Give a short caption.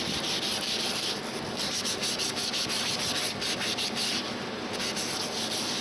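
Scouring sponge's green abrasive side scrubbed rapidly back and forth over a brass door lever and its backplate, a continuous scratchy rubbing.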